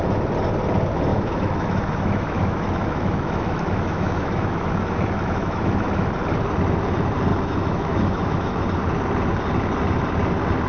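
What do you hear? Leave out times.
Scania L113CRL bus's 11-litre straight-six diesel engine idling roughly, heard from inside the passenger saloon. The sound is loud and steady throughout.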